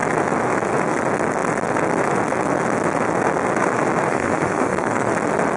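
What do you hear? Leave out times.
Steady cabin noise of an aircraft in flight: an even, unbroken drone.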